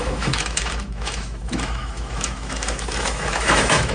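Cardboard box and paper packaging rustling and scraping as a large packed bag is pulled out of the box, with a sharp knock a little over three and a half seconds in.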